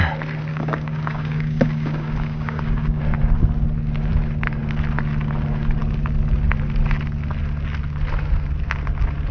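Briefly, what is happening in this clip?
A vehicle engine running steadily, with scattered knocks and rattles and a low rumble throughout as it rides over rough trail.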